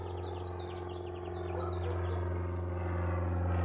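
A steady low engine hum running throughout and slowly growing louder, with a bird giving a quick series of short, high, downward-sliding chirps during the first two seconds or so.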